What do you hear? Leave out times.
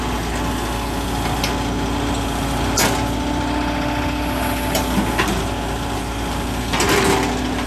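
Furukawa mini excavator's diesel engine running steadily under load as it digs, with a handful of short knocks and scrapes from the bucket working the dirt.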